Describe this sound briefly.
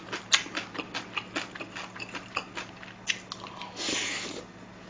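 Close-miked eating of soft tofu stew and fried rice.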